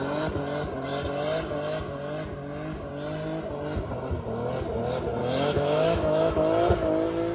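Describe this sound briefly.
A Toyota 2JZ straight-six, swapped into a Subaru WRX STI, revving hard in about three rising-and-falling blips. After a few sharp clicks it is held at high revs through a burnout, its steady note wavering over the noise of the spinning tyres.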